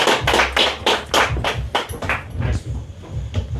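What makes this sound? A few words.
applause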